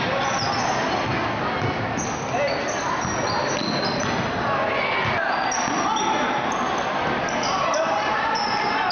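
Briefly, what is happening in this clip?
Crowd of spectators chattering in a large gymnasium during a basketball game, with a basketball bouncing on the hardwood floor and many short, high-pitched sneaker squeaks from the players.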